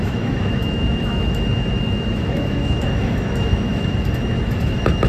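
Steady rushing background noise with a constant high-pitched whine, broken by two sharp clicks a fraction of a second apart near the end.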